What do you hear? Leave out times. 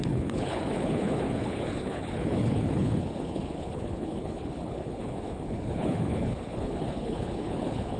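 Wind rushing over a GoPro's microphone on a paraglider in flight.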